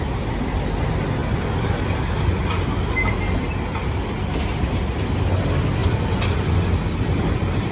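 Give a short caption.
Freight train of loaded car-carrier wagons rolling slowly through a station, a steady rumble of wheels on rail with a few sharp clicks from the wagons' wheels and couplings.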